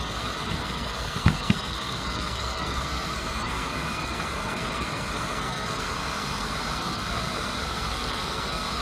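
Hot air gun blowing steadily, an even fan-driven hiss, as it heats the glue around an iPhone 6 NAND flash chip. Two light taps about one and a half seconds in.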